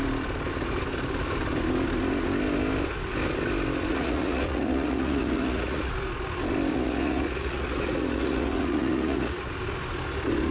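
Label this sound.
dirt bike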